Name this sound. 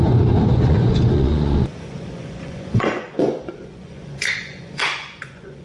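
soda can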